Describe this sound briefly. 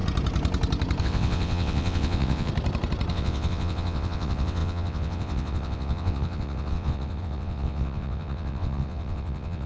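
Longtail boat engine running under way with a loud, rapid knocking.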